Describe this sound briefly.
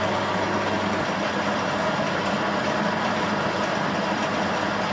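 Small bench metal lathe running steadily, its motor and gear train humming while a carbide insert takes a turning pass along a forged-steel shaft.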